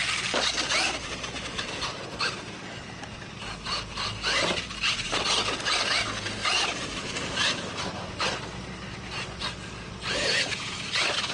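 Radio-controlled monster truck driving on a dirt track: repeated knocks and scrapes from its tyres and landings, with a brief falling motor whine near the start.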